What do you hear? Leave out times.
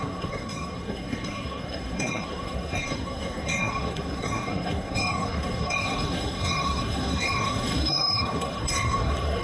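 A passenger train rolling past a level crossing while the crossing bell rings steadily.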